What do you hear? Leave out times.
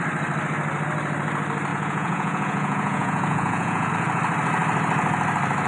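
An engine idling steadily, with a low, even hum that grows gradually louder throughout.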